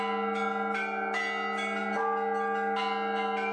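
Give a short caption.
Church bells ringing continuously.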